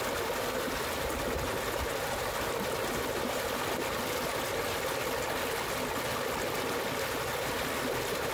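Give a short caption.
Small muddy stream rushing and splashing down a shallow eroded gully, a steady rush of water.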